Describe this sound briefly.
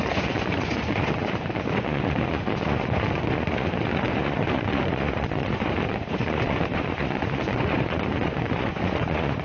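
Train running at speed, heard from an open window.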